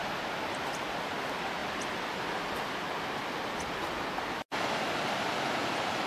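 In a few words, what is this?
water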